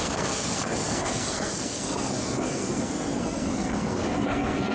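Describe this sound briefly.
Steam locomotive and its coaches.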